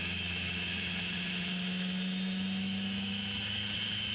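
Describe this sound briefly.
Motorcycle engine heard from on board while riding, running at moderate revs that rise and fall gently through the bends, with no hard revving.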